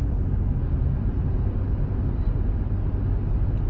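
Steady low rumble of a car's road and engine noise heard from inside the cabin while driving slowly through town.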